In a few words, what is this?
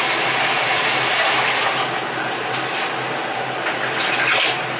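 faucet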